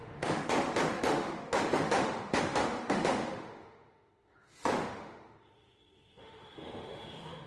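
Diwali firecrackers going off in quick succession: about ten loud bangs over three seconds, then one more bang a moment later.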